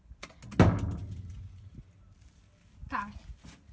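One loud thump about a second in, with a low ringing decay, from the corrugated-metal-walled box of a finger-flick football game, preceded by a couple of light clicks.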